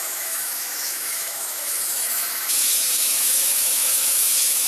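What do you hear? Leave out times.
1932 stroke sander's abrasive belt sanding a board under a hand pad, a steady rushing hiss.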